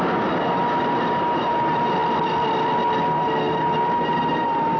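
A steam train rushing through a station at speed, its whistle sounding one long steady note over the loud rush of the carriages.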